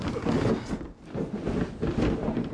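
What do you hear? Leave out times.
Stored household goods being shifted and dragged by hand: a continuous jumble of scraping, knocking and rumbling.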